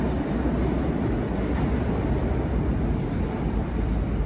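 A departing New York City subway train rumbling away down the tunnel, a steady low rumble with no distinct clicks or squeals.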